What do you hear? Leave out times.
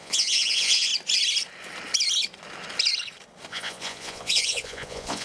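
Small pet parrots (lineolated parakeets and a green-cheeked conure) chirping in repeated short, high-pitched bursts as they peck at seed on paper towel, with light ticks of beaks.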